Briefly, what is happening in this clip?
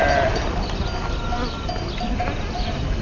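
Sheep bleating: several wavering calls at different pitches.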